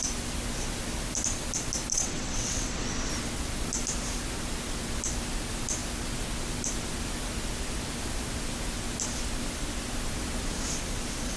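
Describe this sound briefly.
Computer mouse button clicking: a dozen or so short, sharp clicks at irregular intervals, some in quick pairs, over a faint steady hum.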